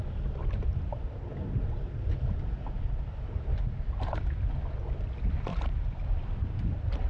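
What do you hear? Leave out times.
Wind buffeting the microphone on open water: a steady low rumble, with a few light knocks scattered through it.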